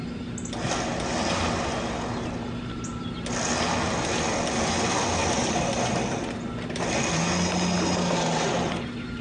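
Winch on a log-arch trailer running in three short pulls of two to three seconds each, dragging a big pine log up onto the trailer. A steady low hum runs underneath.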